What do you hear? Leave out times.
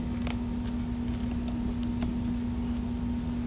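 Hand tools working on a bolt and nut: a few light metallic clicks and taps.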